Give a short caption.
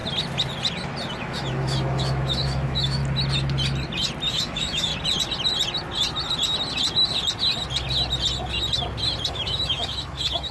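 A crowd of ducklings peeping rapidly and continuously, many short high peeps overlapping.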